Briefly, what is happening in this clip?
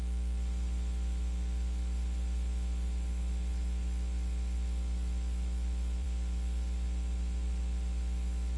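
Steady low electrical mains hum with a ladder of higher overtones and faint hiss, and no programme audio on the feed.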